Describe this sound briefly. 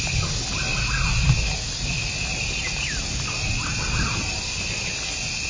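Forest ambience.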